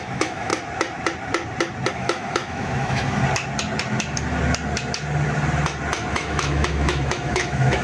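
A hammer tapping quickly and evenly, about four taps a second, as a piston is driven through a ring compressor into a cylinder bore of the Mitsubishi Adventure engine block. A low engine rumble comes in about halfway through.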